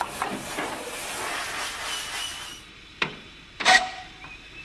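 Steam locomotive hissing steam, from a 1950s archive recording. The hiss cuts off about three seconds in and is followed by two sharp knocks, the second the loudest.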